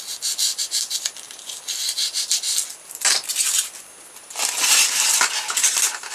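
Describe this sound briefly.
A sharp knife cutting and sawing through polystyrene packaging foam, in repeated bursts of rapid scraping strokes with short pauses between them.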